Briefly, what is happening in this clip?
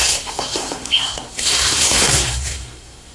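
Dried grass stems rustling and crackling against newspaper as a gloved hand sorts through them, in two longer stretches, with a few light clicks.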